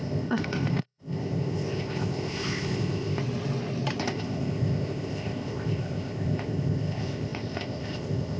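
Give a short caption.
Meat and chopped tomatoes sizzling in a stainless steel pot on a gas stove, stirred with a wooden spatula that knocks against the pot now and then.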